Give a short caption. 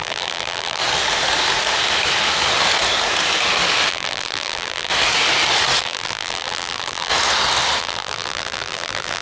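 HO scale model train's double-deck passenger cars rolling past close by.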